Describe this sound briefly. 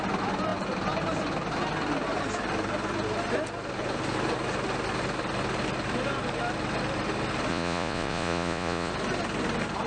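Many voices talking and calling at once, over the steady hum of an idling vehicle engine.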